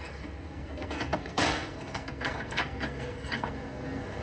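Knocks and taps from a wooden speaker baffle board being handled and fitted in a vehicle's rear, the loudest knock about one and a half seconds in and a few quicker ones a second later, over a low steady hum.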